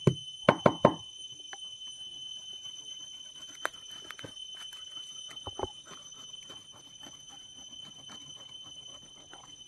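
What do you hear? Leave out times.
A steady high-pitched whine, two pure tones, holds under scattered sharp knocks, taps and dry rustles from hands working bunched dry bamboo strips, a plastic water bottle and a knife.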